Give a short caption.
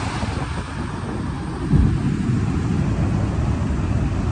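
Rough surf breaking and washing over a rocky shore, surging and easing, with gusty wind buffeting the microphone.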